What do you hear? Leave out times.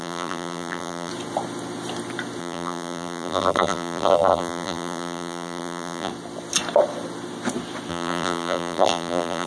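A pit bull gnawing on a chew toy: irregular wet clicks, squishes and crunches that come in clusters, over a steady low hum.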